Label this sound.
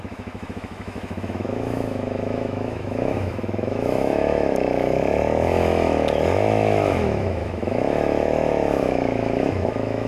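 motorcycle engine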